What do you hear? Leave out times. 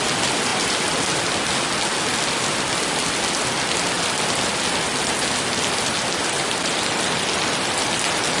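Steady rain falling on wet asphalt and concrete, an even splashing hiss of countless drops hitting the wet ground.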